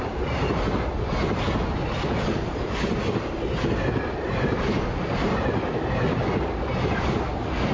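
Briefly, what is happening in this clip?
JR Freight EF210 electric locomotive and a long train of container flatcars passing close by, the wheels clattering rhythmically over the rail joints.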